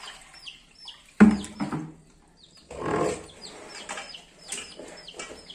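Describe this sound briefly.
Steel pots handled on a concrete floor.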